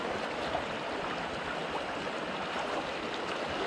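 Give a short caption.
River water rushing steadily over rocky riffles.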